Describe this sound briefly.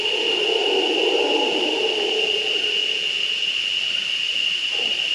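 Mantled howler monkey calling.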